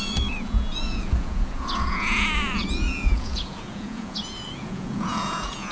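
Month-old kittens mewing: short, high-pitched cries repeated several times, with one longer, lower meow falling in pitch about one and a half seconds in.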